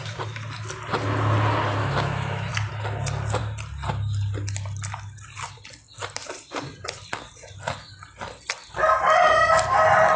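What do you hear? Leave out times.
Close-up eating sounds: wet chewing and lip smacks while rice and noodles are eaten by hand.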